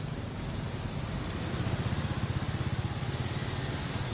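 A motor vehicle engine running close by with a fast, even throb that grows louder for a second or two in the middle.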